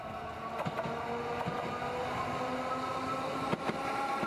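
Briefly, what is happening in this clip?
Toden 7000-series tram passing close by, its nose-suspended traction motors giving a whine that rises in pitch as it gathers speed. Several sharp clacks come from the wheels on the track.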